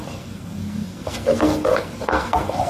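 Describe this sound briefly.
Rustling and tapping from a smartphone and its cardboard box being handled, with a paper sleeve slid off the phone.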